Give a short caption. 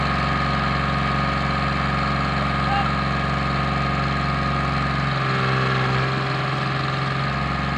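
Tractor engine running hard while towing a jeep stuck in mud.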